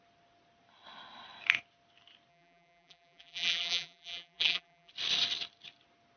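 Fingertips rubbing and scraping across a board dusted with crushed naphthalene (mothball) crystals: faint, short scratchy strokes, with one sharp click about one and a half seconds in.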